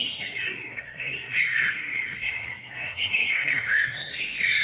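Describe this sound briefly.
A dense chorus of many birds chirping and calling over one another, with a faint steady high-pitched whine running beneath it.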